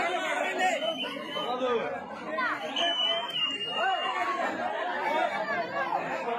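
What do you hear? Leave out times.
A large crowd of men talking and shouting over one another, many voices at once in a continuous hubbub with no single voice standing out.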